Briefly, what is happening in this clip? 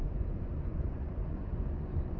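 Steady low outdoor rumble, mostly wind buffeting the microphone, with a faint steady hum beneath it and a few faint clicks.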